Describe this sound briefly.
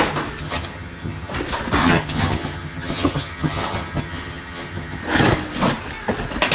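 Cardboard shipping box being handled and opened by hand: irregular scrapes, rustles and knocks of the cardboard.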